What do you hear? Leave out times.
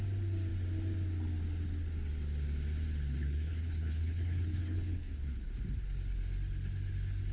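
Motor vehicle engine running.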